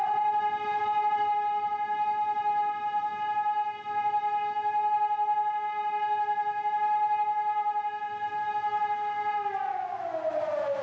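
Outdoor warning siren winding up to a loud, steady wail of two tones sounding together. It holds for about nine seconds, then starts winding down near the end.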